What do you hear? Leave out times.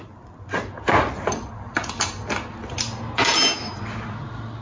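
Clicks and taps of a steel combination wrench working a bolt on a chainsaw's housing.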